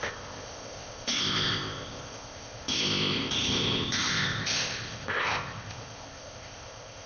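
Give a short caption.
Hand hammer striking a handled slitting chisel driven into a red-hot steel bar on an anvil, hot-splitting the bar before a square punch is driven through. Scattered single ringing blows.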